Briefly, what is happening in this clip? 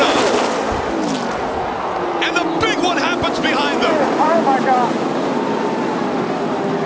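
A pack of NASCAR stock cars' V8 engines running at race speed, their pitch falling as the cars pass, under crowd noise and excited voices.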